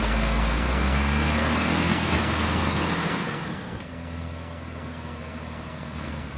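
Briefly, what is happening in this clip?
Diesel garbage truck running.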